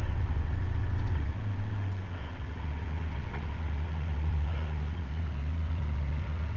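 A vehicle engine running steadily at low revs, its note shifting down a little about one and a half seconds in.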